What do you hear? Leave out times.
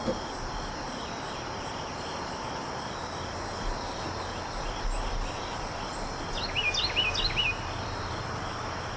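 Steady chorus of insects such as crickets: a high, evenly pulsing trill over a constant rushing background noise with a low rumble.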